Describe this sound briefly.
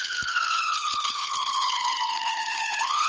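Emergency-vehicle siren: a slow wail rises.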